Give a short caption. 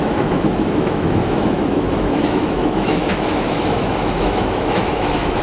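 New York City subway train running through a tunnel, heard from inside the front car: a steady loud rumble with scattered clicks from the wheels over the track.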